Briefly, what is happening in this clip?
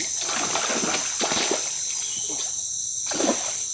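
Steady high-pitched chirring of forest insects throughout.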